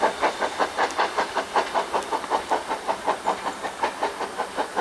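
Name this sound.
steam locomotive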